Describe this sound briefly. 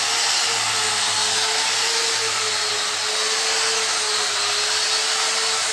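Electric angle grinder running steadily with a 3000-grit dry resin diamond polishing pad pressed on a marble floor: a constant motor whine that wavers slightly in pitch as it is worked, over the hiss of the pad on the stone.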